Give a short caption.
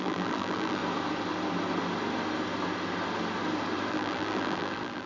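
Drill press running steadily, drilling a 4 mm hole down through a metal spigot held in a machine vice: an even motor hum with the noise of the cut.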